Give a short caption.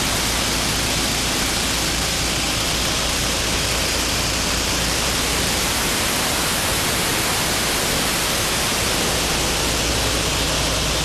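Mini combine harvester running steadily as it cuts and threshes wheat: a steady engine drone under a loud, even hiss.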